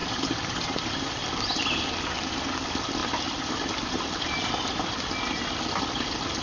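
Spring water trickling steadily from a pipe spout into the neck of a large plastic water-cooler jug: a slow fill from a low-flow spring.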